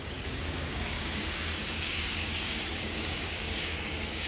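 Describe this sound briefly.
Spray foam insulation gun hissing steadily as it sprays foam, over a steady low hum.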